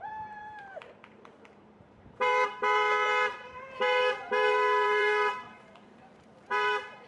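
Car horn honking in a string of about five blasts, two pitches sounding together: a short toot, then three longer blasts in quick succession, and a last short toot near the end.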